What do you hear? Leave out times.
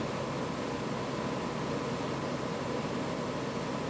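Fire engine running steadily: a constant mechanical drone with a faint high hum.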